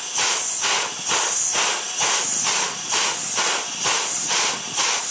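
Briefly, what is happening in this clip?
Standing JNR C10 steam tank locomotive letting off steam: a loud steady hiss that pulses in an even, unbroken rhythm, typical of the locomotive's steam-driven air pump working while it waits at the platform.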